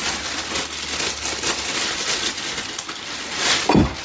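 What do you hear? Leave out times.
Plastic packaging bag crinkling and rustling while a doll prop is pulled out and handled.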